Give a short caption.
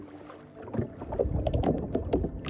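Water lapping and slapping against the hull of a small drift boat in short, irregular splashes, with some wind on the microphone.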